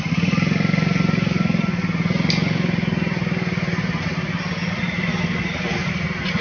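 A small engine running steadily with a low, fast, even pulse and no change in speed.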